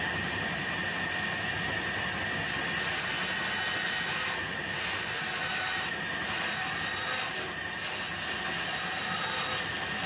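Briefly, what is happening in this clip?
Bandsaw running and cutting through wood as a strip is fed into the blade, with a steady high-pitched whine over the rasp of the cut.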